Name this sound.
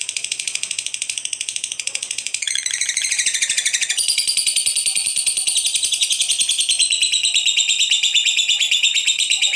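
lovebird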